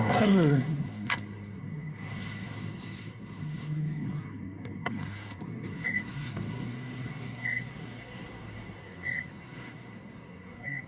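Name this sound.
car chime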